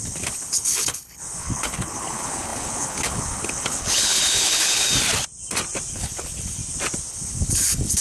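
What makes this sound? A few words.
drill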